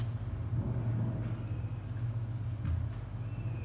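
A steady low hum with faint rumbling room noise.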